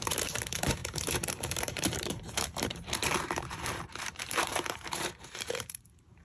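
Thin clear plastic bag crinkling and rustling as it is pulled open and handled, with a few sharper tearing crackles; it cuts off abruptly near the end.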